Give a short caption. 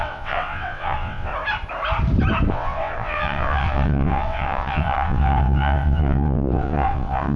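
A pack of beagles baying together in a continuous chorus of overlapping high calls, typical of rabbit hounds running a track.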